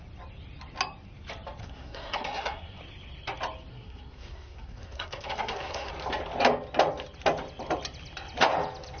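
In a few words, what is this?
cant hook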